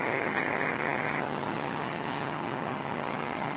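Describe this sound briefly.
Beech 300 Super King Air's twin Pratt & Whitney PT6A turboprops at takeoff power, heard from afar as a steady rumbling drone.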